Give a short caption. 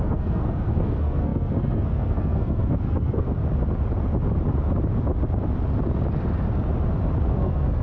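A road vehicle in motion: a steady low engine and road rumble with wind buffeting the microphone.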